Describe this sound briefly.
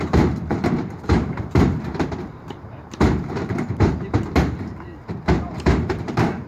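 Irregular knocks and thuds, about fifteen of them, of whole husked coconuts being flung with a pole into a pickup truck's bed and landing on the metal and on other coconuts.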